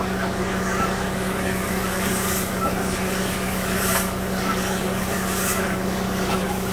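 Diesel engine of a Massey Ferguson telescopic loader idling steadily, heard from inside the closed cab, with an even hum and no change in speed.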